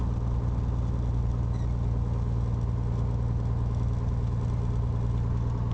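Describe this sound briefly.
F1 EVO Rocket homebuilt aircraft's piston engine and propeller running steadily as the plane taxis, heard from inside the cockpit.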